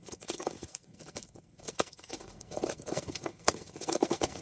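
Hands opening and handling a parcel's packaging: scattered light rustles, taps and clicks, sparse at first and busier in the second half.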